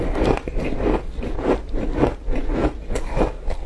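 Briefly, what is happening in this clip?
Shaved ice being crunched and chewed, close-miked.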